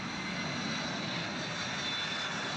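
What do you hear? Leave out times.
Boeing 747SP airliner's four turbofan engines on final approach, flying past.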